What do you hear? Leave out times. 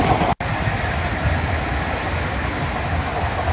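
Large-scale model train, a locomotive with coaches, running along the track with a steady rolling rumble of wheels on rail. It grows a little louder later on.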